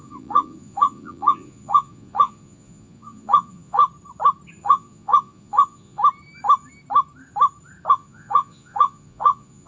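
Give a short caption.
White-breasted waterhen's 'kruak' call played as a trapping lure.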